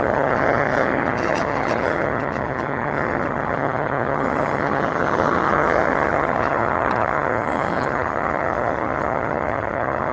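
Steady rushing wind noise on an action camera's microphone while riding a bicycle along a road. It holds even throughout, with no distinct events.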